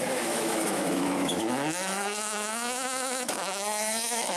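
Ford Fiesta WRC rally car's 1.6-litre turbocharged four-cylinder engine pulling hard away from a corner, its pitch climbing steadily. It upshifts about three and a half seconds in and again near the end, the pitch dropping and climbing once more each time.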